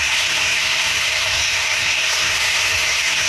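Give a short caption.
Chicken pieces sizzling steadily in a non-stick grill pan, nearly cooked and browning. Scattered sharp clicks of metal tongs against the pan sound as the pieces are turned.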